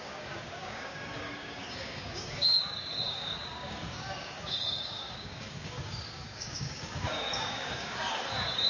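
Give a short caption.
Indoor gym during a volleyball match: sneakers squeaking on the hardwood court, volleyballs being hit and bouncing with sharp smacks, over indistinct voices of players and spectators echoing in a large hall.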